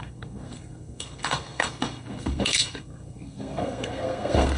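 Utility knife slitting the packing tape on a cardboard box: a few sharp clicks and a short slicing scrape, then cardboard rubbing and rustling as the box lid is worked open near the end.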